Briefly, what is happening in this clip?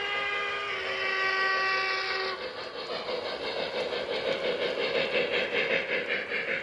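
Sound system of a Lionel Legacy O gauge Central Pacific Jupiter 4-4-0: the steam whistle blows in a few blasts.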